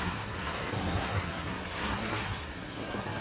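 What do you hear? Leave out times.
Emirates Airbus A380's four jet engines passing low overhead under power as the airliner climbs away on a go-around: a steady rush of jet noise.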